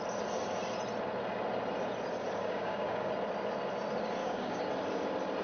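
Radio-controlled scale construction machines running: a steady mechanical drone, with a high squealing whine that comes and goes several times.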